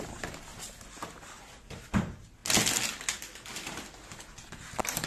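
Paper rustling and crinkling as a large sticker poster and sticker sheets are handled, with the loudest rustle about two and a half seconds in and a few light clicks near the end.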